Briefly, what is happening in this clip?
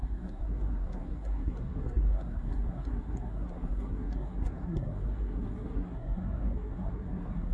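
Steady tyre and road rumble with wind noise inside the cabin of a BMW i3 electric car cruising at motorway speed, heavy in the low end.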